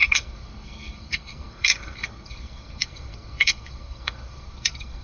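Scattered sharp clicks, some in quick pairs, from a hand tool being worked on a skateboard truck's kingpin nut as it is tightened down.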